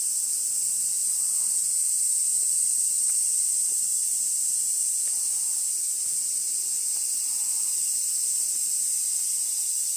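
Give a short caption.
Chorus of many cicadas shrilling together in summer trees.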